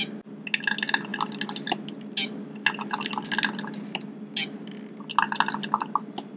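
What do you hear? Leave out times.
Wacaco Nanopresso's hand piston pump being worked at a steady pace, each stroke a faint clicking squelch, as it forces hot water through the coffee to pull an espresso shot.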